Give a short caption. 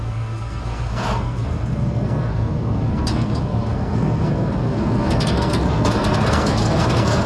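Kiddie roller coaster train heard from the front seat.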